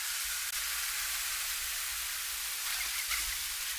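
A steady, even hiss with a faint low rumble underneath, cutting off abruptly near the end.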